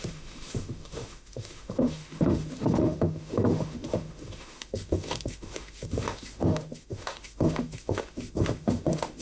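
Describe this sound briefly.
Kitchen prep sounds.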